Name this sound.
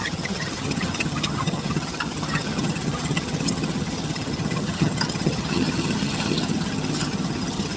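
concrete mixer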